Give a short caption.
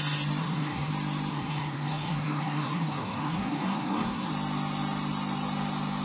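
Bench grinder motor running steadily with a steady hum.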